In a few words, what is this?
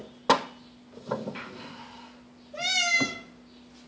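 cat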